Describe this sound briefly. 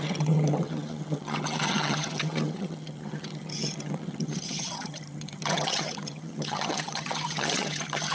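Water sloshing against a kayak's hull as a hooked smallmouth bass is brought alongside.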